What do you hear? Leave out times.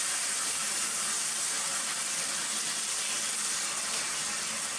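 Thin-sliced beef sizzling in beef tallow in a cast-iron sukiyaki pot: a steady loud hiss.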